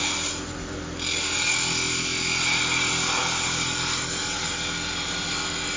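Continental spindle gouge cutting a spinning wooden spindle on a Euro 1500 lathe, rolling a ball: a steady hiss of shavings coming off, broken briefly about half a second in, over the lathe motor's steady hum.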